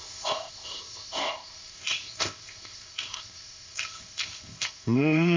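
A man drinking from a liquor bottle with a couple of soft swallows, then a few sharp clicks. About four and a half seconds in comes a loud, drawn-out voiced 'aah' after the drink.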